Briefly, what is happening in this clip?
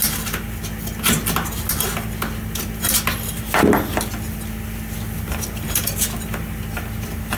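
Light metallic clicks and ticks as the copper ground strap on an electric range's terminal block is bent back and forth to snap it off.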